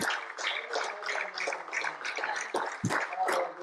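Scattered hand clapping from a few people in a small congregation, irregular claps with a short louder flurry about three seconds in, and a faint voice or two underneath.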